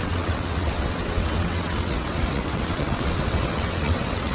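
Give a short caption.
LaserWash M5 touchless car wash spraying high-pressure water from its overhead gantry and boom arm onto a car: a steady hiss of water jets.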